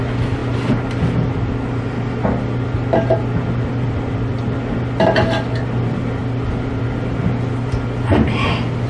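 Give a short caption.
Laundry supplies being handled in a fabric storage bin and on top of a washer and dryer: scattered light knocks, clicks and rustles of plastic containers being moved and set down.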